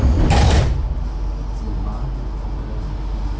S-Bahn zwischen Friedrichstraße und Hackescher Markt
Berlin, Germany